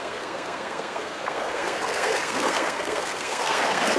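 Steady flowing river water, growing louder about halfway through.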